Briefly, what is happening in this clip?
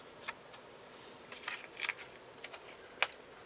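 Scattered light clicks and taps of an HP Pavilion g6 laptop keyboard being handled and lifted out of its case, its ribbon cable freed from the connector catch.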